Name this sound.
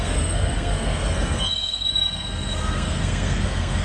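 train horn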